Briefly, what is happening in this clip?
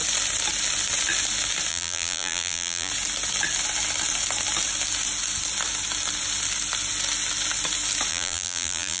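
Chopped vegetables (bell peppers, onions, broccoli, corn) sizzling steadily in a little hot oil in a nonstick pan, with light clicks and scrapes of a spatula stirring them.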